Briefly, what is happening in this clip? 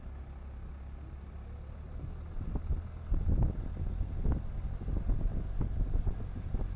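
A vehicle's engine running steadily at low speed, heard from inside at an open side window. Two long stretches of irregular knocks, rattles and rushing noise, typical of jolting over a rough lane, come and go over it.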